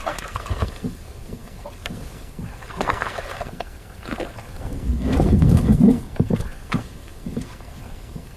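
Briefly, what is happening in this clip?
Irregular small knocks and taps on a Nova Craft Prospector canoe's hull, with light sloshing of water alongside, while a hooked fish is reeled in and netted beside the canoe.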